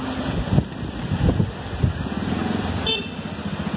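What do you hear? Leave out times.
Heavy rain and gusting wind buffeting the microphone, with cars passing through standing water on the flooded street.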